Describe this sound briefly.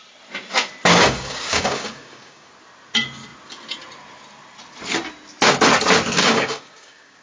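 Steel tube and a cast-iron brake disc being handled and positioned on a steel bench: scattered metallic clinks and knocks.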